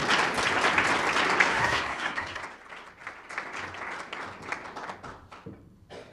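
Audience applause, full for the first two seconds or so, then thinning to scattered claps and dying away near the end.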